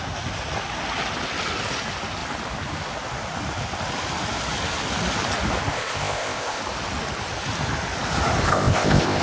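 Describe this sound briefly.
Sea surf breaking and washing against the rocks of a jetty, with wind buffeting the microphone.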